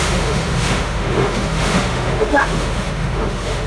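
Narrowboat under way on a choppy tidal river: its engine rumbles steadily while rough water washes against the hull in repeated surges, with wind buffeting the microphone.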